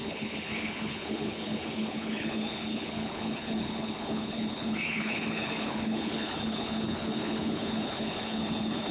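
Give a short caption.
A three-colour 650 film printing machine with double drying ovens running: a steady mechanical drone with several sustained hums and whines as the printed film web runs through the rollers.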